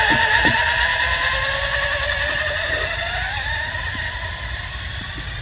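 Traxxas Stampede 4x4 RC monster truck's electric motor and drivetrain whining as it drives away over snow, the whine rising in pitch around the middle and fading with distance.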